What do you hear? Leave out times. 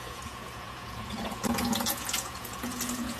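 Aquarium gravel-vacuum siphon drawing water out of the tank during a water change: a steady rush of water through the hose.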